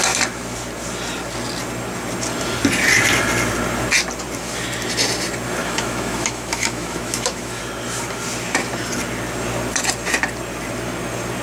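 Scattered light clicks and taps as fingers handle a small plastic battery box and its wires, over a steady low background hum.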